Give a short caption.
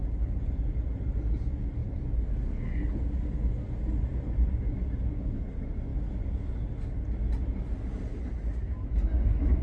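Steady low rumble of a passenger train running along the track, heard from inside the coach, with a few faint clicks from the wheels and the carriage.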